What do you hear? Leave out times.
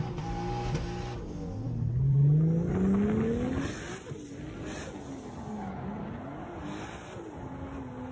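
Drift car engine revving up and down again and again, with tyre squeal as the car slides.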